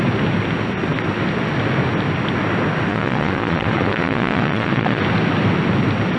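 Steady rushing noise of an underwater ambience track, with a few faint clicks.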